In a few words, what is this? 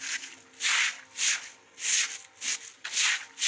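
broom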